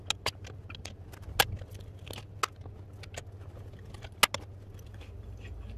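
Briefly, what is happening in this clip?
About a dozen sharp, irregularly spaced metallic clicks and clinks: a socket on an extension bar being fitted to and turned on the bell-housing bolts of a gearbox, with the tools knocking together.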